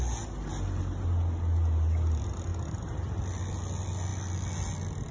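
Fishing boat's engine running steadily, its low note shifting up about half a second in, with water rushing past the hull.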